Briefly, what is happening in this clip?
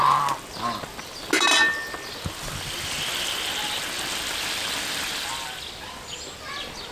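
Geese honking a few short times.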